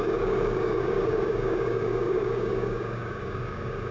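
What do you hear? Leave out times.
Piaggio P.149D's piston engine and propeller droning steadily in flight, heard from inside the cockpit.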